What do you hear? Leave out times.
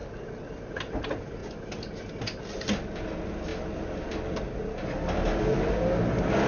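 Car engine and road rumble heard from inside the cabin as it slows to a stop.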